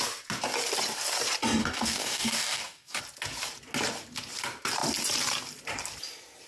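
Raw chicken strips being mixed by hand with spices and lemon in a bowl: irregular wet handling noises and short knocks against the bowl.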